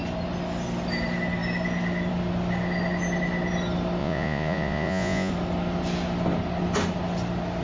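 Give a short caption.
Taipei Metro C321 train standing at the platform with a steady low hum.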